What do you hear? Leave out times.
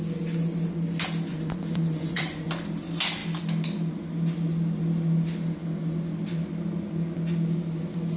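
Sterilisation pouches rustling and metal instrument trays clinking and knocking as they are slid onto the rack of a tabletop autoclave, over a steady low hum.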